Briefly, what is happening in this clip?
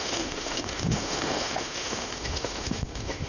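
Footsteps through dry grass and brush: dead stems rustling and crunching underfoot, with sharp twig snaps now and then.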